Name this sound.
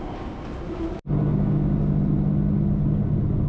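machine hum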